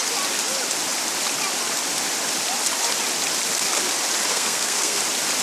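Fast mountain river rushing over rocks: a steady, even rush of flowing water.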